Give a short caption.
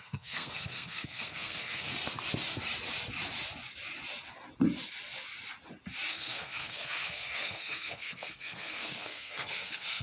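Whiteboard duster wiping marker off a whiteboard: long rubbing strokes, hissy and high-pitched, broken by short pauses, with a few sharp knocks between strokes.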